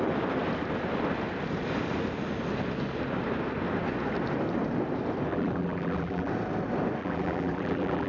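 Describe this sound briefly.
Racing kart engine running at race speed through the corners, heard from onboard with heavy wind noise on the microphone.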